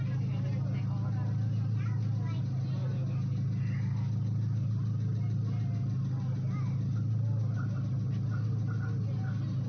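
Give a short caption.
Miniature park train's engine idling with a steady low drone, while passengers chatter faintly in the background.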